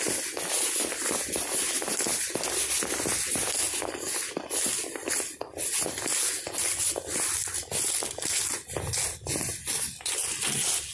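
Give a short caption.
Footsteps on dry, dead grass and fallen leaves: irregular crunching and crackling rustles.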